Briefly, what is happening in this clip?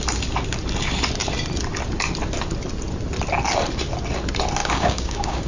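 Close-up chewing and crunching of crispy fried chicken, with sharp crackles scattered throughout as the breaded skin is bitten and torn apart by hand.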